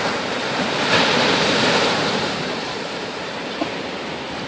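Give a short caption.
Ocean surf breaking and washing onto a beach.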